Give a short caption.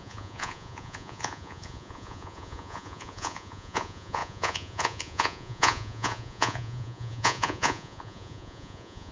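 A plastic Coffee-mate pouch crinkling and crackling as milk powder is shaken out of it into a Thermomix bowl.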